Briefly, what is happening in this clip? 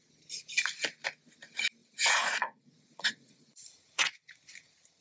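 Crinkling and rustling of a miniature instant-noodle packet's plastic wrapper as it is handled and opened, with sharp little clicks.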